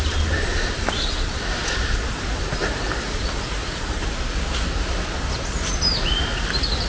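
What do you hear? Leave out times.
Small birds chirping and calling on and off over a steady low rumble, with footsteps on a dirt path.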